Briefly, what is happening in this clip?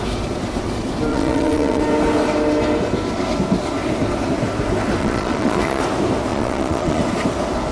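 Passenger train running at speed, heard from an open coach window: wheels clicking over the rail joints over a steady rumble.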